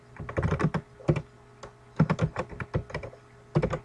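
Computer keyboard keys clicking as text is typed, in several quick irregular runs of keystrokes with short pauses between them.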